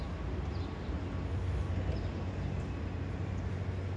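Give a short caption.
Steady city street ambience: a continuous low hum of traffic and engines.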